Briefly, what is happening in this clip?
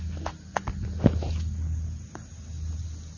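Steady high-pitched hiss with a low rumble underneath, broken by a handful of sharp clicks and rattles of gravel stones being handled.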